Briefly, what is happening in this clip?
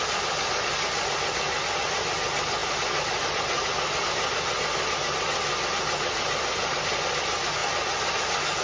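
Grain auger and its drive engine running steadily, with a constant high whine over the machinery noise.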